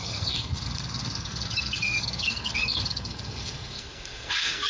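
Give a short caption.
Wattlebirds calling with harsh, guttural notes.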